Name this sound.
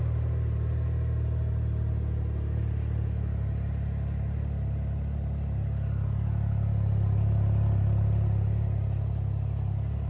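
motorcycle engine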